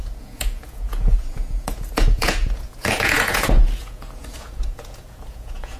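Hands handling a cardboard trading-card box in a clear plastic sleeve: scattered clicks and taps, then a rustle lasting just under a second about halfway through.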